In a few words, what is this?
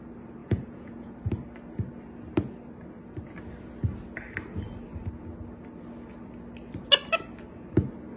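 monkey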